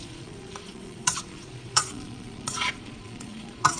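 A utensil stirring beef and bell pepper stir-fry in a frying pan: about four sharp scrapes and clinks against the pan over the food sizzling.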